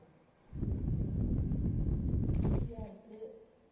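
Air from a rechargeable table fan buffeting the microphone: a loud rumbling gust that starts about a second in and lasts about two seconds.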